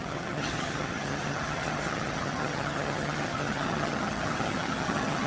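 Vintage London Transport single-deck bus's diesel engine running as it approaches slowly, over steady street traffic noise, growing a little louder toward the end.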